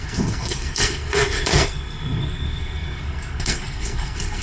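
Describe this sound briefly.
Kitchen knife scoring a whole grass carp, the blade cutting through the flesh and knocking down onto a wooden cutting board in irregular sharp taps.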